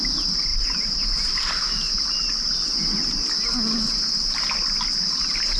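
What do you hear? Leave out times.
Steady high-pitched insect chorus.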